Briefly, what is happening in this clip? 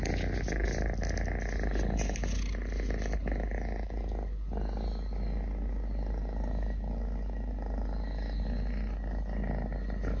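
Kitten purring steadily and continuously while being stroked, close up, with a few brief rustles of handling.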